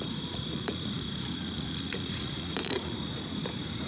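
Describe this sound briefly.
A steady high insect trill of night crickets runs through, breaking off a few times.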